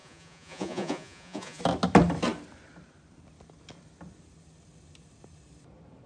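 Plastic bags rustling and packaged food and a drink can being set down on the plastic shelf of a small fridge, with the loudest knock about two seconds in, followed by a few light clicks.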